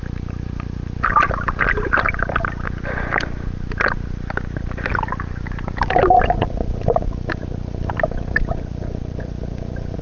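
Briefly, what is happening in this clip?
Water sloshing and gurgling right at the microphone, with irregular splashes and low rumbling as the phone is held at the water's surface.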